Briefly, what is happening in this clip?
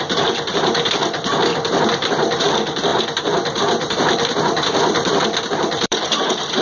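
Old black 'desi' horizontal single-cylinder diesel engine of the Ruston Hornsby type running steadily, its flywheel and flat belt driving a line shaft to a flour mill (chakki). A steady, rapid, even clatter.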